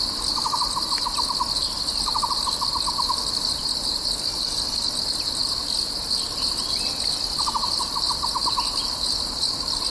Changjiang, Hainan, China - Tropical birds in the morning
Morning at the roadside in the Bawangling Forest Reserve.
Recorded on Sony PCM-M10 with built-in microphones.
Hainan Sheng, China, 4 April, ~09:00